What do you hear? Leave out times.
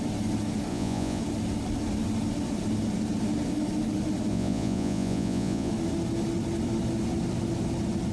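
Jet airliner's engines at taxi power heard from inside the passenger cabin: a loud, steady drone with a low hum.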